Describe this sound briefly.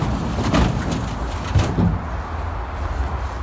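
Homemade wooden sled deck, loaded with a snowmobile, being pushed and slid into a pickup truck bed: scattered knocks and creaks of the treated lumber.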